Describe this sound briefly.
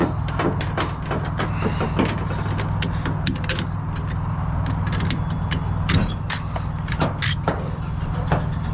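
A ratchet strap being worked on a flatbed trailer.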